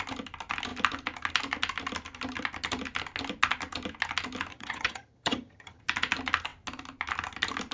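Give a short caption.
Fast touch-typing on a Geek GK61 61-key mechanical keyboard with Gateron optical switches: a dense run of keystroke clacks with a few brief pauses. A slight rattle comes from the stabilizers and a hint of spring noise from the switches.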